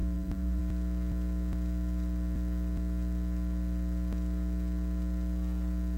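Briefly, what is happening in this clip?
Steady electrical mains hum: a low, unchanging drone with a buzzy stack of higher overtones.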